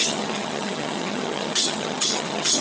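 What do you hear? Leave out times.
Hand hammer striking a steel punch driven into the eye of a red-hot hammer head: about fifteen sharp metallic clinks, mostly in quick groups of two or three, as the eye is punched and opened up. A steady rush of heavy rain runs underneath.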